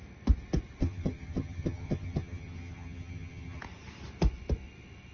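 Light, quick taps, about three a second, then a few more after a pause a little past halfway: a person tapping with a hand to coax a dog over.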